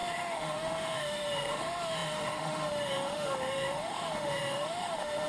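A die grinder running at high speed, cutting inside the aluminium exhaust port of a Jeep 4.7 V8 cylinder head as the port is ground smooth. It makes a steady whine with a grinding hiss, its pitch dipping and recovering slightly as the bit bites into the metal.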